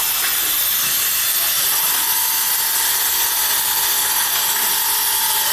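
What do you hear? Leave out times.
Seamless fabric bonding machine running.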